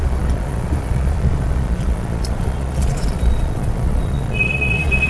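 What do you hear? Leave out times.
Steady low background rumble of a small shop.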